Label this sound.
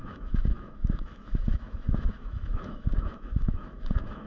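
footsteps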